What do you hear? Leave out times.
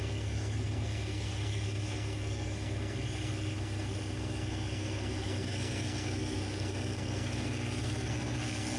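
Antique farm tractor engine running steadily with a strong low drone.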